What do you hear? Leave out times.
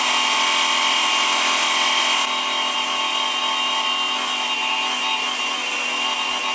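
Electric chainsaw switching on and running with a steady high whine as its chain saws into a watermelon.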